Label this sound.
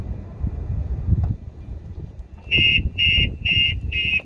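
car alarm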